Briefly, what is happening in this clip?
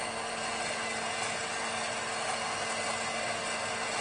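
Electric motor of a juice-bar appliance whirring steadily with a constant hum.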